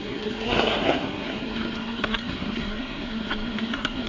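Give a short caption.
Steady mechanical fan hum.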